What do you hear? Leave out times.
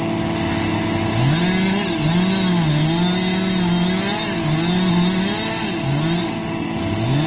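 Chainsaw cutting at the base of a tree trunk, its engine revving up and dropping back again and again, over the steady running of a heavy loader's engine close by.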